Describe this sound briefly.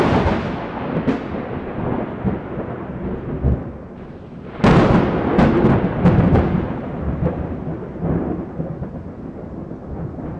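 Thunder.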